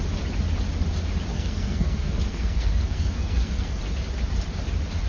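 Steady rain falling, an even hiss with scattered faint drop taps, over a steady low rumble.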